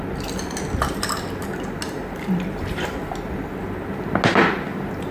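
Cola poured from a plastic bottle into a glass, with liquid running and splashing. Near the end comes a short, loud clatter of the bottle being handled.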